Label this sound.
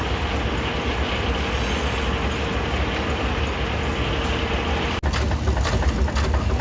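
sawmill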